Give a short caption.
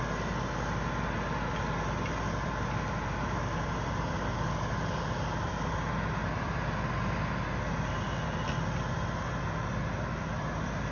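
Diesel engine of a John Deere CRDI tractor running steadily as the tractor drives along.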